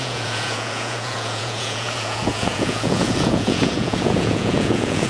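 Jet ski engine running with a steady hum. About two and a half seconds in, a louder, rough rushing of wind buffeting the microphone takes over.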